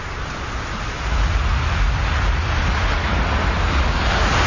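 Ocean surf: a deep, rushing rumble of waves that swells about a second in and holds.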